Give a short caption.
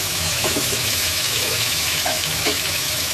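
Chicken feet and potato chunks sizzling in oil in an aluminium pot while a spatula stirs them.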